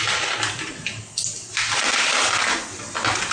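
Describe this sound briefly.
Mustard seeds sizzling in hot oil in a pan.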